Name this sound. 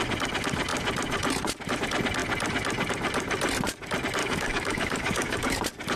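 gas engine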